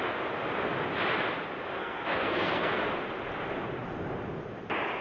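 Etna's lava fountain erupting: a continuous rushing hiss of escaping gas, broken by sudden louder blasts, the strongest about two seconds in and another near the end.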